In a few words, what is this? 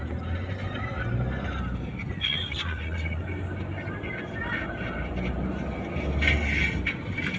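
car horn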